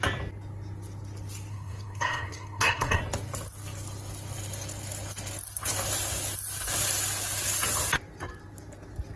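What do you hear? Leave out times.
Caramel cooking in a stainless steel saucepan.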